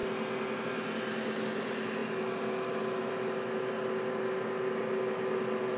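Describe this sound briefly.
Van de Graaff generator running.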